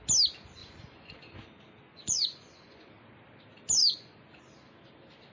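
Female white-eye (pleci) calling: short, high notes that slide sharply downward, three in all, one to two seconds apart, over a faint background hiss. It is the female call that bird keepers play to set male white-eyes singing.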